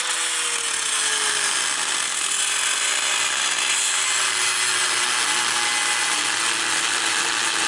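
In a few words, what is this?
grinder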